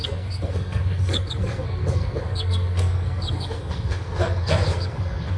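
A young chick cheeping: short, high, slightly falling peeps, mostly in pairs, repeating about once a second over a steady low hum.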